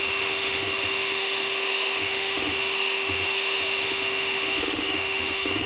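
Electric hand mixer running steadily, its beaters whipping egg whites in a stainless steel bowl for meringue: a constant motor hum with a high whine.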